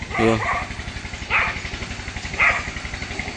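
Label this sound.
motorcycle engine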